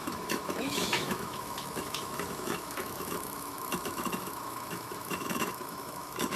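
Two Beyblade tops spinning in a plastic stadium: a steady whirring rattle with a faint constant hum. One top is a homemade suction-cup-and-bearing top clamped to the stadium rim.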